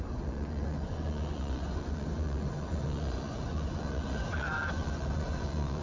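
Diesel-electric locomotives of a Norfolk Southern intermodal train approaching, a steady low engine rumble. A brief higher-pitched sound cuts in about four and a half seconds in.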